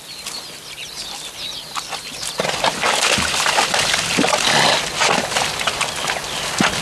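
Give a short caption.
Przewalski's horses drinking at a waterhole.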